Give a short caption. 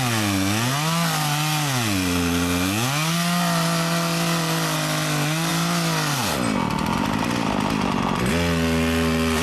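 Gas chainsaw cutting through a pine log, its two-stroke engine pitch swinging up and down over and over as the chain loads in the wood and frees again.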